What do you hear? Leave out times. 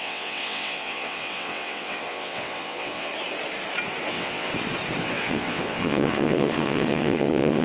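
Steam locomotive 761 coming to a stand.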